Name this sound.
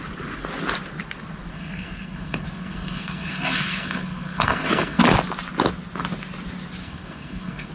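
plastic bag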